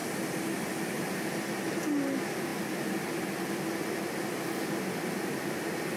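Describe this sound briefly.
Steady hum of a semiconductor fab's air handling and process equipment.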